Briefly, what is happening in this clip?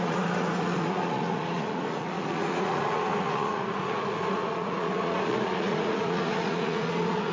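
A pack of front-wheel-drive compact race cars racing on a dirt oval: many engines running at once in a steady, loud blend of overlapping engine notes that waver in pitch as the cars pass.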